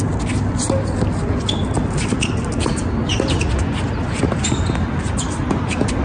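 Tennis ball being struck and bouncing during a doubles rally on a hard court: a few sharp pocks spaced a second or two apart, with two in quick succession about three seconds in, over shoes scuffing and squeaking on the court surface.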